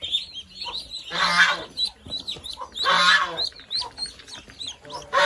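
Ducklings peeping nonstop in rapid high chirps. An adult bird gives three loud, harsh honking calls, about a second and a half apart.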